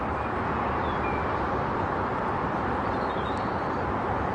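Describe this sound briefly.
Steady, even rushing noise with a few faint short chirps above it.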